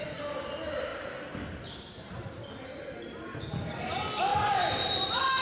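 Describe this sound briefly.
A basketball dribbled and bouncing on a hardwood gym floor during play, with players and the bench calling out, all echoing in a large gym.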